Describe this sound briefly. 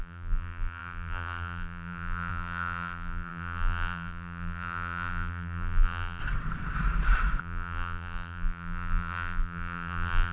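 Skis sliding and scraping over hard-packed piste snow on a downhill run.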